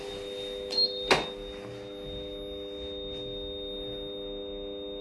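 Steady electrical hum inside a lift car, several level tones at once, with a short high beep about a second in and a click just after.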